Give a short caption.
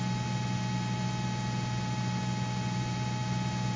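Steady static hiss with a constant electrical hum and a high whine on a Cirrus SR22's cockpit radio and intercom audio while the frequency is quiet between transmissions.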